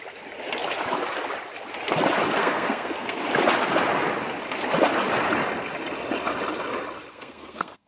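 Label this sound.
lake waves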